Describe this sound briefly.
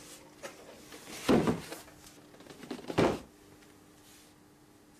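Cardboard figure box and packaging handled.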